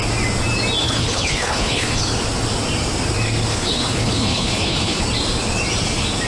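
Outdoor ambience: a steady low hum and a high hiss, with scattered short high chirps, some dropping in pitch. A few sharp clicks come about a second and a half to a second in.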